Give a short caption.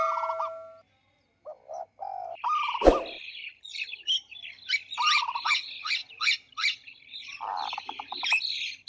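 Birds chirping and calling in quick runs of short chirps, broken by sudden silences.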